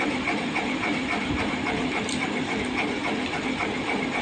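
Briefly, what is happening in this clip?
Close-up eating sounds: scattered chewing and mouth clicks as rice and curry are eaten by hand, over a steady machine hum.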